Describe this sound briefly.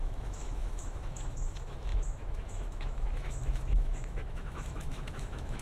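A dog searching through brush and leaf litter: leaves and twigs rustling and crackling and footsteps, with the dog panting. A heavy low rumble of wind and handling sits on the microphone throughout.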